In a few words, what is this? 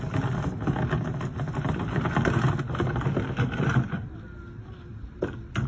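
crowd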